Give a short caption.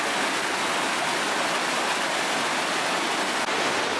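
Stream rushing through white-water rapids.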